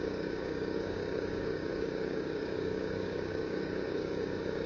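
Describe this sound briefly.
A steady mechanical hum with several constant tones, unchanging throughout.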